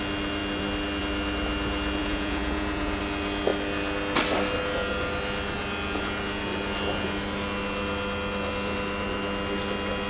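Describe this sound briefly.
Steady electrical mains hum made of several fixed tones, with a few brief clicks.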